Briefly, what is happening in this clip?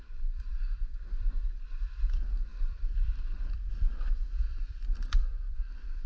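Footsteps pushing through leaf litter and ferns, with heavy low rumble from wind and handling on a body-worn camera.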